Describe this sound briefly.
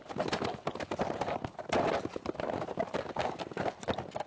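Hooves of two North Swedish draft horses stepping in snow as they are led round: a dense, uneven run of crunching steps.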